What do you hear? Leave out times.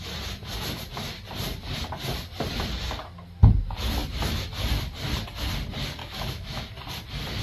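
Paint roller rolling across a wall in repeated rubbing strokes.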